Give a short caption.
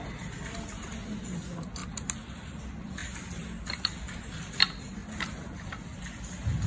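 Small metal and plastic parts clicking and tapping as a sweeper attachment is fitted onto the arms of an RC skid steer loader.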